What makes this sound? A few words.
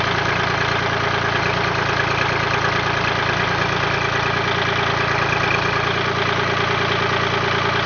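tractor engine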